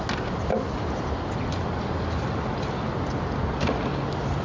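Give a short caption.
Steady low open-air rumble, with a few short sharp knocks.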